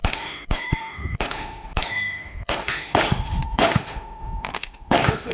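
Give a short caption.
A rapid string of pistol shots fired at steel plates. After many of the shots the struck steel rings on with clear, lingering tones.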